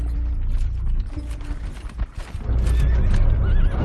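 Horses neighing and hooves clattering over a steady low rumble, with a wavering whinny near the end.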